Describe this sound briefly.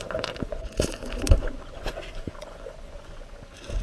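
Muffled water movement heard underwater.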